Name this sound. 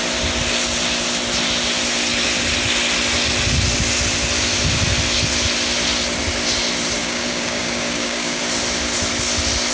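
pressure washer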